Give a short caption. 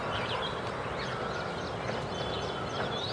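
Oriental magpie robin singing: short, sharp whistled notes that rise and fall, repeated again and again over a steady background hum.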